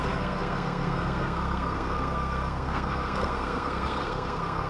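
Motorcycle engine running steadily while riding in city traffic, with a low, even engine note and road noise.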